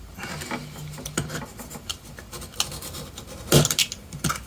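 Craft knife scoring a thin MDF piece along a steel rule with light strokes, faint and scratchy, with two sharp clicks near the end.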